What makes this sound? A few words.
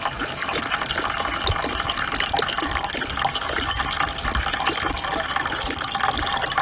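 liquid pouring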